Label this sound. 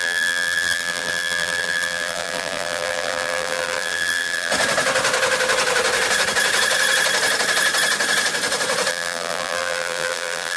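hole saw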